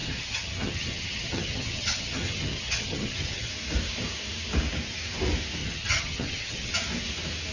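WalkingPad folding treadmill running, with a steady hiss from its motor and belt and regular soft thumps of bare footsteps on the moving belt.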